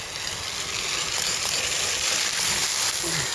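Bicycle tyres crunching over a gravel path as cyclocross riders pass close by. The noise swells to its loudest about two seconds in, then fades.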